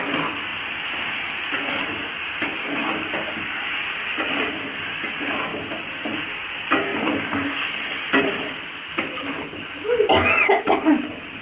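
Potatoes, bean seeds, tomatoes and ground masala sizzling in an aluminium kadhai while a spatula stirs them, with a steady frying hiss and now and then a sharp click of the spatula against the pan.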